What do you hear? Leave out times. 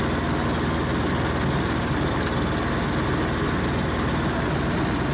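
Engine of a BJR Falcon 40 articulated compact tractor running steadily, heard close up from on board, while its rear rotovator tills the soil. The loud, even running holds without change throughout.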